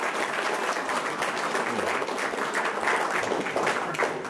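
Many people applauding, a dense patter of hand claps that stops abruptly shortly before the end.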